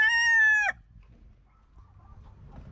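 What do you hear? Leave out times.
Ray Alexander Roundhead gamecock crowing.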